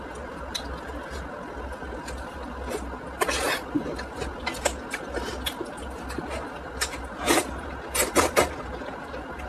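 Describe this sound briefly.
Close-miked eating sounds: hot and sour noodles being slurped and chewed, with several short, sharp slurps and mouth noises.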